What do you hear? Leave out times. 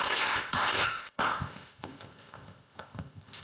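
Wooden toy drink dispenser worked with a plastic cup.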